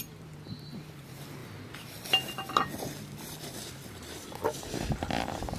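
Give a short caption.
Dishes and utensils being handled.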